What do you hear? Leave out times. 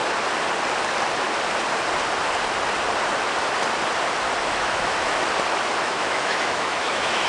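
Steady, even rush of running water with no distinct events.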